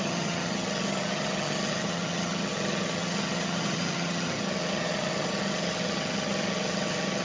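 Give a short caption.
Power Trac PT2425's 25-horsepower gasoline engine running steadily while powering the backhoe, its pitch wavering slightly now and then.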